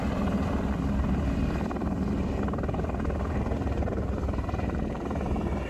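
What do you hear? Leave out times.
Helicopter running close by: the steady, loud chop of the main rotor over the whine of its turbine engine.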